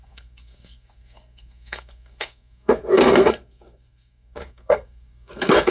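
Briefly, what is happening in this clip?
Hard plastic knocks as a Dremel attachment and the rotary tool are set down in a moulded plastic storage case: a few faint clicks.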